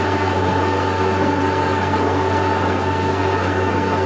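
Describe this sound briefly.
A 1964 Miele Automatic 416 front-loading washing machine tumbling a sudsy load of whites, with water sloshing and rushing in the drum.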